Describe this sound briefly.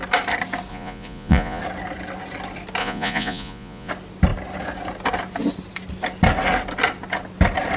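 Scotch adhesive transfer tape gun being run over paper, its reel mechanism whirring and rasping as it lays down a strip of double-sided tape. Six sharp clacks come at irregular spacing as the gun is pressed down and lifted off.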